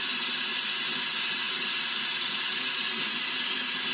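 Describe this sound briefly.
Vacuum brake bleeder hissing steadily as it draws brake fluid and air out through a newly fitted front brake caliper's bleeder valve, bleeding the air out of the caliper.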